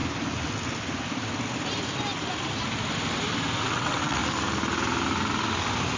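Street traffic: vehicle engines running steadily close by, with a low engine drone.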